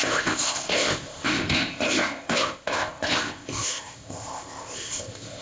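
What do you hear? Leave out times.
A steel spoon stirs semolina into boiling water in a stainless-steel pan, knocking and scraping against the pan.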